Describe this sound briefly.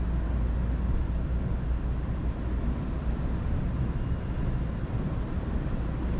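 MBTA Orange Line subway car running along the track, heard from inside: a steady rumble and rolling noise of the wheels on the rails.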